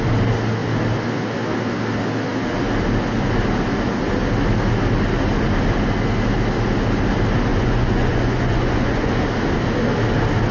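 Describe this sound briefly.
Aoimori Railway 701 series electric train standing at the platform, its onboard equipment giving a steady low hum over an even rushing noise.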